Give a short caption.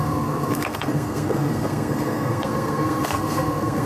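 A steady high-pitched whine with a low hum beneath it, and a few light clicks and taps.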